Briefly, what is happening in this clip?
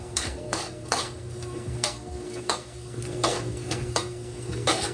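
A metal spatula scraping and clinking against an aluminium wok as chopped garlic sizzles in oil, with a steady low hum underneath. The garlic is stirred non-stop so it browns evenly without burning.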